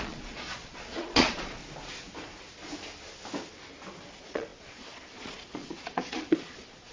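Irregular knocks and thumps of objects being handled and set down, the loudest about a second in.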